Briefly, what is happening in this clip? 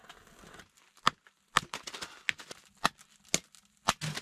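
Kindling being fed into and lit in a small wood stove: dry twigs rustling and snapping as the fire catches, with irregular sharp clicks and knocks.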